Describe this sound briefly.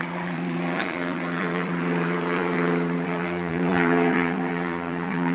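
Narrowboat diesel engine running steadily at low revs.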